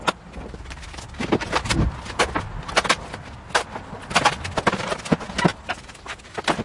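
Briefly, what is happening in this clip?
Scattered knocks and clatter of wooden boards and tools being handled while the cart is assembled.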